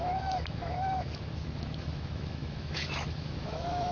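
Baby long-tailed macaque giving short, arched whimpering coos, two close together near the start and one near the end. A sharp click comes about half a second in and a brief crackle about three seconds in, over a low steady hum.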